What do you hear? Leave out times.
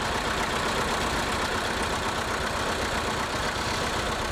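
Vintage farm tractor engine running steadily and loudly close by.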